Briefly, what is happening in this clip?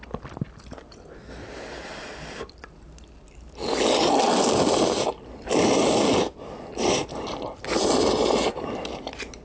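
Eating instant ramen.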